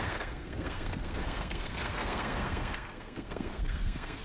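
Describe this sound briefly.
Wind rushing over a GoPro's microphone during a ski descent, mixed with skis hissing and scraping over packed snow.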